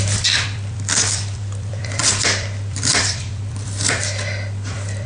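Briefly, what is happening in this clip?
A knife cutting and dicing an onion on a bamboo cutting board, about eight irregular knocks.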